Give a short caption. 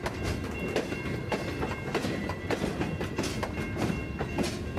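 Loaded AHAY/AHHF grain hopper wagons rolling past, their wheels clacking over the rail joints in a dense run of knocks over a steady rumble. A thin, steady high squeal from the wheels runs underneath.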